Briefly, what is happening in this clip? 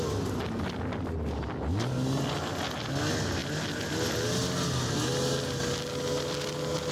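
Snowmobile engine running under way.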